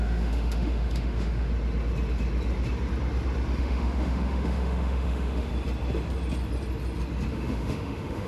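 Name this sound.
train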